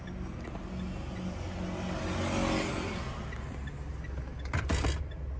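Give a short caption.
Mitsubishi Strada's 2.5 DI-D four-cylinder turbodiesel idling, heard from inside the cab.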